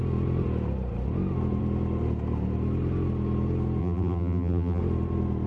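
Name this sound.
motorcycle engine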